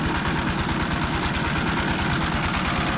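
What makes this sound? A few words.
diesel engine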